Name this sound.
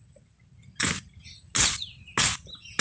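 footsteps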